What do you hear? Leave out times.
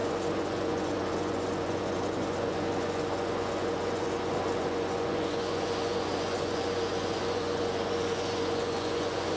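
A 1963 Lincoln SA-200 welder's four-cylinder gasoline engine running at a steady speed.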